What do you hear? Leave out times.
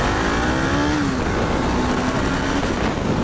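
Bajaj Pulsar NS200's single-cylinder engine pulling through the revs.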